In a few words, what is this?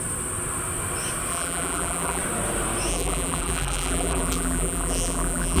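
power drill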